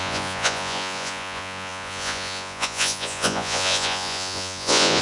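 Gloved hands working a ground wire at an open breaker panel: rustling handling noise with a few sharp light clicks, and a louder scuffle near the end.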